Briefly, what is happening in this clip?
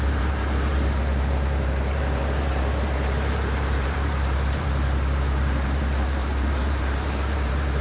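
A fishing boat's engine running steadily underway, a constant low drone, with the rush of water churning in the wake.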